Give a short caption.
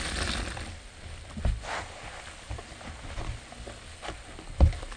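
Wet sponges soaked in a soapy paste being squeezed by hand: a continuous wet squelching and fizzing.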